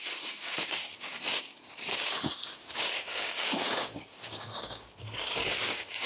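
Warrigal greens (New Zealand spinach) foliage and stems rustling and crackling in uneven bursts as the plants are torn out by hand and bundled up, with a few sharp snaps among them.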